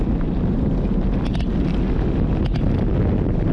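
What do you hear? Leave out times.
A mountain bike rolling fast along a gravel forest track, heard from a bike-mounted camera: a steady low rumble of tyres on gravel and wind on the microphone, with a few brief clicks and rattles from stones and the bike.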